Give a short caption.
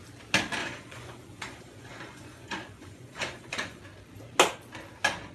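Spatula scraping and knocking against a frying pan while scrambled eggs with bacon are stirred: irregular clatters.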